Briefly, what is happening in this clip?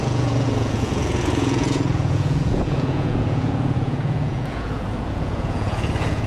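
Small motorcycle engines running close by in street traffic, a steady low engine hum that swells and eases as motorcycles and a motorcycle tricycle pass.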